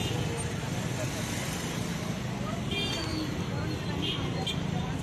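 City street traffic noise, steady throughout, with voices of people nearby mixed in.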